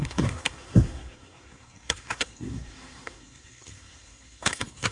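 Heavy thumps and knocks against an aluminum boat as a freshly caught gar is handled aboard, a few loud ones in the first second, then scattered sharp clicks and knocks.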